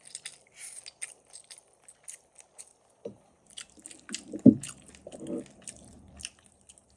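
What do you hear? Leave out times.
Spaghetti in sauce being stirred and twirled with a utensil in a steel pot: soft wet squishes and small clicks of the utensil against the pot.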